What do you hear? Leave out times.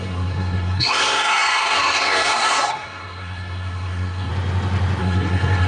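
Diesel freight locomotives approaching and sounding their air horn.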